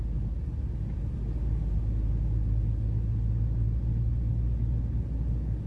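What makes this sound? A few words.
truck engine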